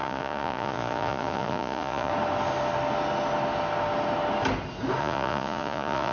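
Shop machinery running steadily with a whine made of several tones, broken by one sharp click about four and a half seconds in.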